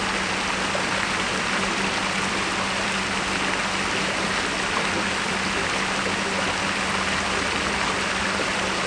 Bassin square Fleuriot de l'Angle (2)
Square Fleuriot de lAngle à Nantes ( 44 - France )
Bassin jet horizontal
26 March 2011, 14:21